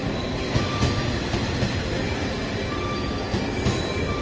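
Former JNR 115 series electric multiple unit (JR West) running slowly into a station platform: a steady rumble of wheels and running gear on the rails, with now and then a faint, short squeal.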